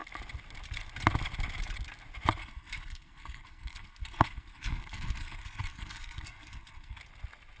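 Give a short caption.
Mountain bike rolling fast down a gravel and rock trail: tyres rumble and crunch on the loose surface, and the bike rattles with frequent sharp knocks over stones.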